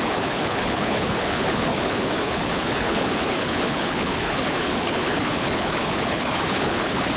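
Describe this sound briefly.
Whitewater river rapids rushing loudly and steadily as the water pours over rock.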